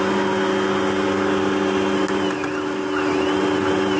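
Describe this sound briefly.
A Robo 3D desktop 3D printer running a print.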